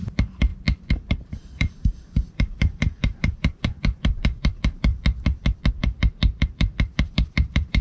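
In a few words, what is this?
knife chopping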